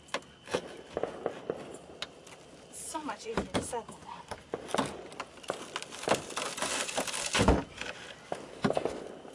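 A hand blade scraping and prying debris out of the joint along a fiberglass boat hull, with many short cracks and knocks as pieces break away and a denser stretch of scraping a few seconds before the end.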